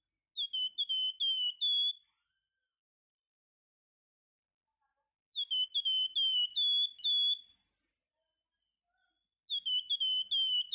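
Caged Javan fulvetta (wergan jawa, kept as a 'flamboyan' songbird) singing: three loud phrases, each of five or six quick, clear whistled notes, a few seconds apart.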